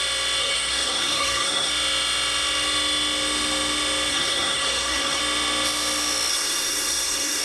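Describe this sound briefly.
Bench grinder motor running at a steady pitch with a cloth buffing wheel, while small brass saw screws are pressed against the wheel to polish them; a higher hiss comes and goes as the parts touch the wheel.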